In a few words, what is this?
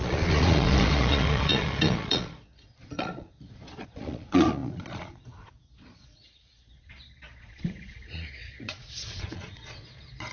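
block laying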